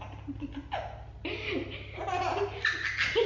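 A baby laughing together with a girl's laughter.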